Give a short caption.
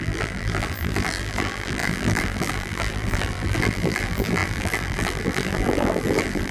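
LNER express passenger train passing close.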